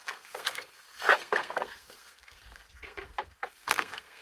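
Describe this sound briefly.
Dry wooden poles knocking and clattering against each other as they are carried and laid down on the grass, a string of sharp wooden knocks with rustling in between.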